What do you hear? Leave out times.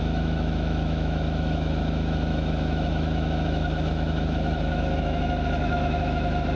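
Massey Ferguson 1020 tractor's diesel engine running steadily under load, driving a PTO snowblower that is throwing snow, heard from inside the cab.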